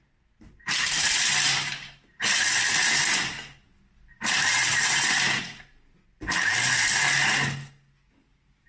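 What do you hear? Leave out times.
Thermomix running five short turbo pulses, its blade chopping almonds in the steel mixing bowl.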